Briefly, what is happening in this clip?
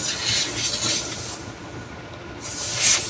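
Steady hiss with a low hum and a thin, steady high whine running under it, with scattered small handling knocks.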